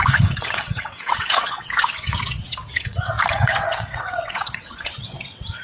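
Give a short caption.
Raw chicken being washed by hand in a stainless steel bowl of water: irregular splashes and drips as the pieces are rubbed and turned in the water.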